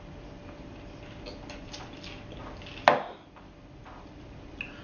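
A drinking glass handled on a table: a few light clinks, then one much louder knock about three seconds in as the glass is set down, and a last small click near the end.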